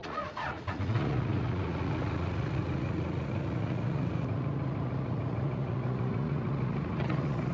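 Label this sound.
backhoe engine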